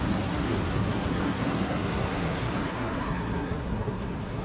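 Ocean surf breaking and washing through the pilings beneath a pier: a steady, loud rush of water and foam that eases slightly near the end.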